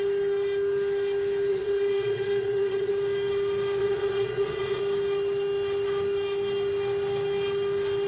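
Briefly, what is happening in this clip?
Multi-head CNC router's spindle running with a steady high whine while its bit carves a relief into an MDF board, a rough cutting noise under the whine.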